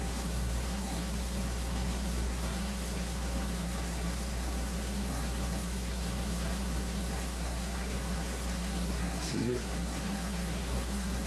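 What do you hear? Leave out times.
Steady electrical mains hum with a stack of evenly spaced higher overtones.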